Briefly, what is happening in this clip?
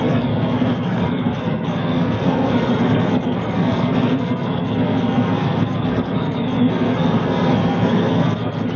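Steady in-cab drone of a semi truck cruising at highway speed: low diesel engine hum under continuous tyre and road noise.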